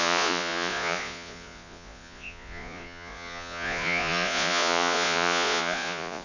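Traxxas X-Maxx brushless electric RC monster truck splashing through a puddle at speed: water spray hissing over the whine of the motor, which rises and falls with the throttle. It passes through the water twice, the second pass starting about three and a half seconds in.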